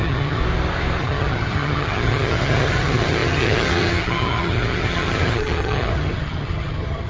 Xinsheng Rd., Taitung City - In front of the convenience store
In front of supermarket convenience, Traffic Sound, Moon Festival
there are many people on the road in the evening, Barbecue